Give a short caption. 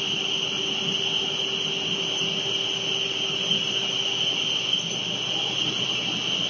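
Double twist copper wire bunching machines running at speed: a steady, loud high-pitched whine with a fine fluttering texture, over a fainter low motor hum.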